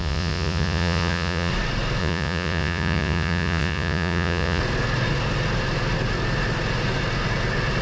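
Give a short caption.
Rail motorcar (track speeder) running steadily along the track: its small engine drones under the rider, mixed with the noise of the wheels on the rails.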